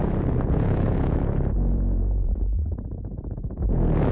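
A 12-inch subwoofer driven by a Toro MR2 mini amp, playing a loud bass test track: deep bass with a long held low note about two seconds in, a brief dip, then heavy bass again near the end. A rough rattle rides on the bass, which is the garage door rattling.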